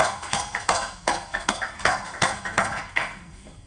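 A small audience applauding: a loose haze of hand claps, with one set of loud claps at about three a second standing out. The applause dies away a little after three seconds in.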